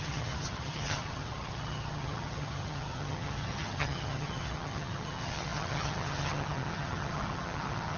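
Outdoor ambience: a steady low rumble with a few faint high chirps and several soft clicks or rustles.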